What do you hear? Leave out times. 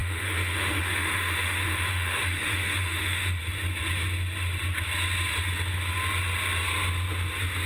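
Open-wheel race car's engine running hard at speed, its pitch rising and falling a few times with throttle and gear changes, under a steady loud low rumble on the car-mounted camera's microphone.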